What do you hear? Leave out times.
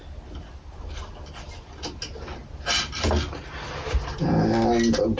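Racket string rubbing and swishing as it is pulled and threaded through a squash racket's strings and frame, in short strokes.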